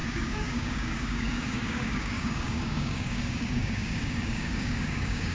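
Steady road traffic on a city street: vehicles running by with a low, even hum.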